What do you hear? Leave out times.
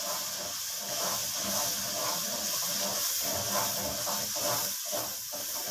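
Sliced onions sizzling in hot oil in a metal karahi, the oil hot enough that the onions fry at once.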